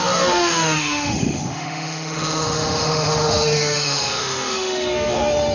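Propeller engines of two radio-controlled warbird models, an A6M Zero and an F6F Hellcat, passing low overhead. The engine drone drops in pitch as one plane goes by about half a second in, and a second drop follows as another passes from about three and a half to five and a half seconds in.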